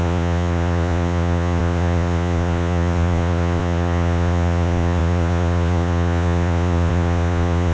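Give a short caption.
Motorboat running steadily under way, a constant low engine drone over a steady hiss of water and wind.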